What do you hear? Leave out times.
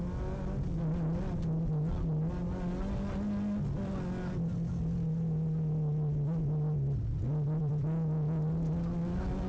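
Peugeot 205 GTI rally car's four-cylinder engine, heard from inside the cabin, revving hard and pulling through the gears, its pitch rising and falling again and again.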